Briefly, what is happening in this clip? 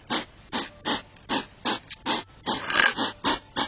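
Hedgehog huffing.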